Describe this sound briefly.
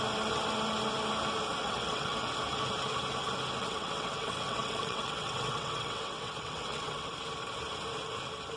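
Split-phase induction motor running with a faint, steady electrical hum that grows gradually fainter.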